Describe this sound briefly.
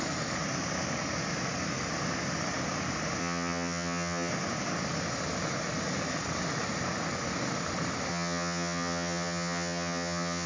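Radial piston engines of a B-17 Flying Fortress, its nine-cylinder Wright R-1820 Cyclones, running steadily after start-up.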